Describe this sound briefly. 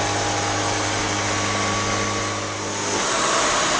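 A sharp click.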